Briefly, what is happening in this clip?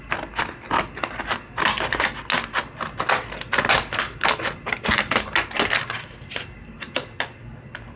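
Hard plastic packaging of a fishing hook-remover tool being worked open by hand: a run of irregular clicks and snaps.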